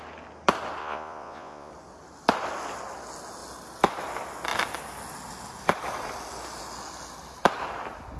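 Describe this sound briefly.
Fireworks going off.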